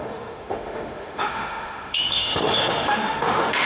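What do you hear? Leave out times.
Real tennis rally.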